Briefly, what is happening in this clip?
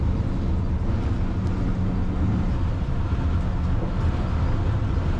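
Engine and road noise inside a converted school bus cruising on a freeway, a loud, steady low rumble.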